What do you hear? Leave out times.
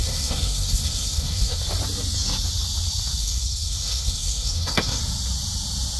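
Insects droning steadily in a high, hissing band that swells now and then, over a low rumble of wind on the microphone.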